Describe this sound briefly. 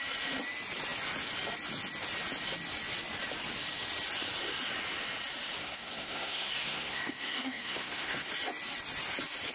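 Stiff detailing brush scrubbing foamed cleaner into a car door panel.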